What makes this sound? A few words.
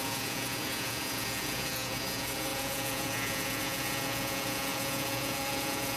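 thickness planer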